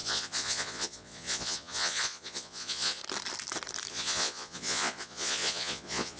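Crinkly rustling and quick sharp crackles as trading cards and a foil card-pack wrapper are handled.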